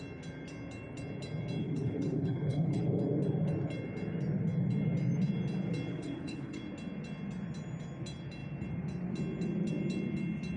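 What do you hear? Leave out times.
Metra commuter train rumbling along the line.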